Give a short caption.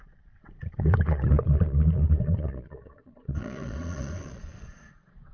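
Scuba diver breathing through a regulator underwater. A hiss on each inhale alternates with a loud bubbling rumble on each exhale, about four slow breaths.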